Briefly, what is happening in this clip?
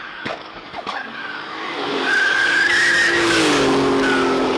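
Turbocharged VW VR6 engines revving hard in a series of short clips.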